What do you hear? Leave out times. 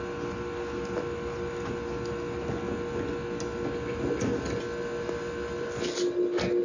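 Hand threading die in a die stock being worked on a metal rod clamped in a bench vise: faint scattered clicks and scrapes.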